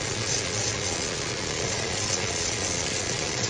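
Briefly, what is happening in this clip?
Shoe finishing machine running steadily, its motor giving a constant hum with a steady tone, while the sole edge of a leather boot is sanded against a spinning wheel.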